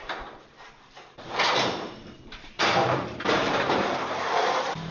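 Metal loading ramps scraping and clanking as they are slid out from under a trailer deck, in two long scrapes. Near the end an engine starts and runs steadily.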